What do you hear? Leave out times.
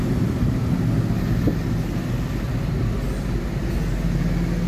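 Street traffic: motorcycles and a car pass close by, their engines running, over a steady low engine hum.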